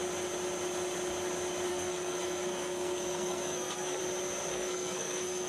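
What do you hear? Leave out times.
Metal lathe running steadily while a tool takes a cut on a cast iron workpiece: an even machine hum with a constant high whine.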